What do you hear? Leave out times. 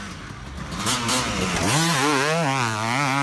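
Two-stroke motocross bike engine revving hard.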